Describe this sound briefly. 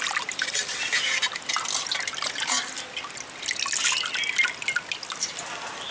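Raw quail being washed by hand in a steel pot of water: irregular splashing and sloshing as the birds are rubbed, and water trickling and dripping back into the pot as they are lifted out.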